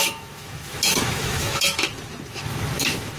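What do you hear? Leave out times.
Metal spoon stirring diced pork, carrots and potatoes in a pressure cooker pot, with irregular clinks and scrapes against the pot's metal sides and bottom.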